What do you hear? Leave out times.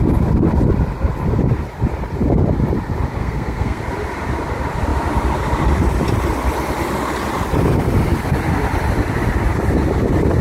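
Wind buffeting the microphone.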